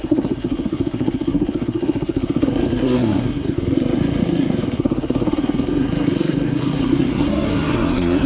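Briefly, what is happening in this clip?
Yamaha WR250F four-stroke single-cylinder dirt bike engine running close by, its pitch rising and falling several times as the throttle is opened and eased off.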